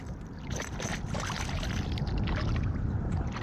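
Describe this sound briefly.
Shallow water sloshing and splashing around a hooked speckled trout held at the surface for unhooking.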